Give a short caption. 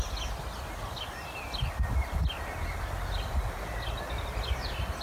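Small birds chirping and singing in the background, over a low rumble with occasional dull bumps.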